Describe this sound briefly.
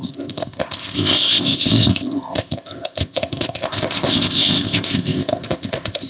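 Irregular light taps, clicks and rustling of fingers handling a small Tomica die-cast toy car on a tabletop, pressing down on its body to work the spring suspension.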